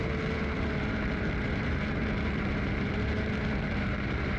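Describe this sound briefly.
Race car engine running hard through a heat race, heard loud from the cockpit over heavy road and wind noise.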